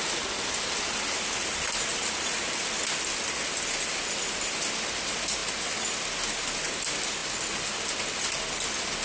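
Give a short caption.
Hail and rain falling on a tiled balcony: a steady hiss with scattered sharp ticks of hailstones striking.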